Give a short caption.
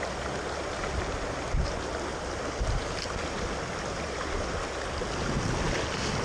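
Shallow mountain river running over a cobble bed, a steady rush of water. A few dull low thumps close by break through it.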